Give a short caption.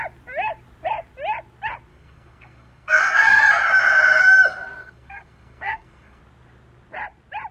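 The last domra and guitar notes die away.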